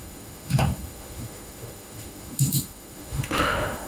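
Computer mouse clicks in a quiet room: one right at the start, one just under a second in, and a quick pair a little past halfway.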